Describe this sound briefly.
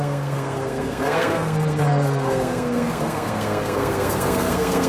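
BMW M4 GT4 race car's twin-turbo inline-six heard from inside the cockpit at racing speed: the engine note climbs repeatedly under hard acceleration, each climb cut off sharply by a gearshift.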